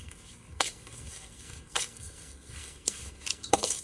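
Metal spoon clinking and scraping against a stainless steel bowl while stirring minced pork with glass noodles and seasoning, in irregular strokes that come closer together near the end.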